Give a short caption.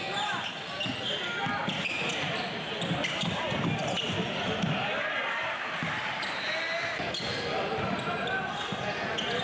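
Live game sound in a large gym: many voices of spectators and players talking and shouting, echoing in the hall, with a basketball bouncing on the hardwood court.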